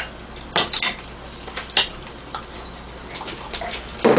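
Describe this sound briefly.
Chopsticks clicking against dishes and a tabletop grill plate during a meal of grilled beef, with scattered light clatters.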